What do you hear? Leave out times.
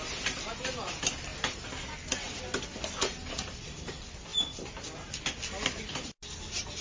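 Heavy fish-cutting knife chopping fish into steaks on a wooden stump block.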